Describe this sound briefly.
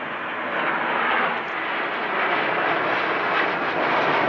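Boeing 767-400ER's twin General Electric CF6 turbofans at takeoff power as the jet lifts off and climbs out.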